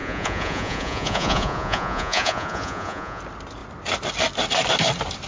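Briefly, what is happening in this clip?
Hand saw cutting through dry bamboo poles, in spells of quick back-and-forth strokes with short pauses between.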